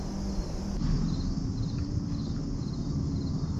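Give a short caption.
Insects chirping in a steady, evenly repeating rhythm of short high pulses.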